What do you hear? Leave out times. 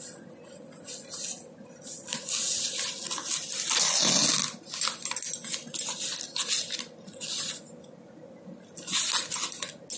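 Woven plastic sack rustling and crinkling in irregular bursts as it is handled and stitched, with yarn drawn through the plastic weave.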